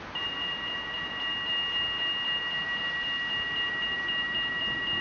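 Dutch level crossing warning bell starts ringing about half a second in, a steady high ringing that carries on. It signals that the crossing is activating for an approaching train.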